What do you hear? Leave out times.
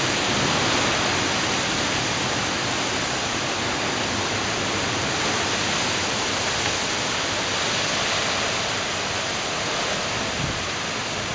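Heavy wind-driven rain pouring down in a storm, a steady dense hiss.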